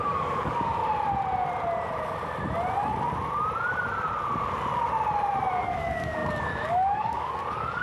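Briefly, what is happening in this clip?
Ambulance siren on a slow wail.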